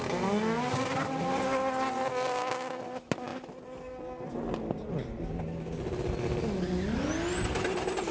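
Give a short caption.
BMW E30 drag car launching hard from the line, its engine revving up in rising sweeps through quick gear changes.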